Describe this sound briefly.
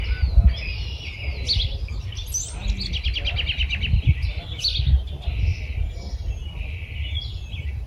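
Songbirds chirping and singing faintly, many short overlapping calls and trills, over a low steady rumble.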